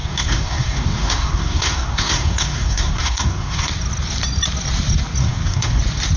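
Machete chopping into a shrub's stems and branches: an irregular run of sharp cuts, about two a second, with a low thump near the end.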